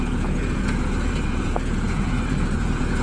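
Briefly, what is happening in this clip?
Diesel tractor engine running steadily while its mounted reaper cuts wheat.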